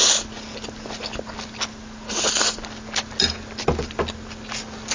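A person eating spicy fried instant noodles close to the microphone: a short slurp of noodles at the start and another about two and a half seconds in, then chewing with small wet mouth clicks and smacks. A faint steady hum runs underneath.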